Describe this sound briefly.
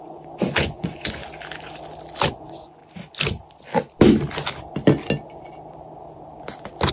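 Glossy slime stretched, squeezed and poked by hand, giving irregular sharp pops and sticky clicks.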